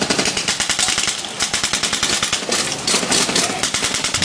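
Airsoft guns firing on full auto in several long, rapid bursts of sharp cracks, many a second, with short breaks about one and a half and two and a half seconds in.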